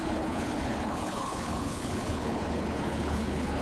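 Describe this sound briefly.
Enterprise passenger train, a 201 class diesel locomotive and its coaches, running past the platform: a loud steady drone with the rumble of wheels on the rails.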